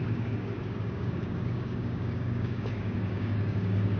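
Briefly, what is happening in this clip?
Steady low drone of a distant engine running, with faint chirps above it.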